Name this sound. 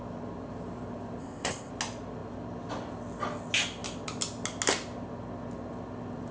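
tape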